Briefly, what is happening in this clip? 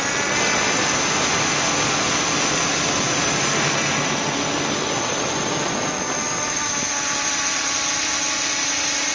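Multirotor drone's electric motors and propellers heard from the onboard camera: a loud whine of several tones that waver up and down in pitch as the throttle changes, over a steady rushing noise.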